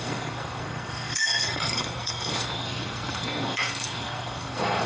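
Metal tools and steel suspension parts clinking during work on a car's front suspension: one loud ringing clank about one and a half seconds in, then a few lighter clicks.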